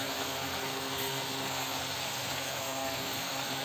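Hot oil sizzling steadily around a peanut nippattu (rice-flour and peanut cracker) deep-frying in an iron kadai, with a faint steady hum underneath.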